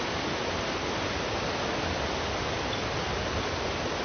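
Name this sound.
floodwater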